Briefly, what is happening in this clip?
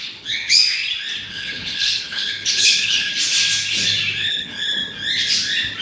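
Caged lovebirds and budgies chirping and chattering.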